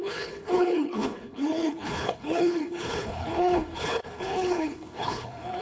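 A person's voice making rough, pitched cries that rise and fall, about two a second. A steady low hum runs underneath from about two seconds in.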